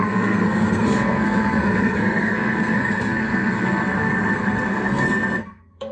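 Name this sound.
food processor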